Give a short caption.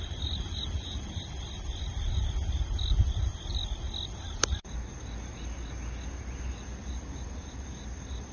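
Crickets and other insects chirping in a steady chorus.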